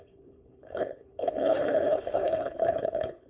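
Slurping through a plastic straw at the bottom of a nearly empty cup, air and the last of the drink gurgling up the straw. There are two short sucks, then one long, loud slurp of about two seconds.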